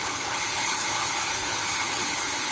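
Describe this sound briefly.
Homemade bandsaw sawmill running, a steady mechanical noise.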